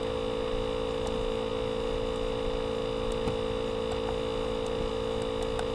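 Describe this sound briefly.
Steady electrical hum with several fixed tones, the strongest a mid-pitched drone, and a few faint clicks scattered through it.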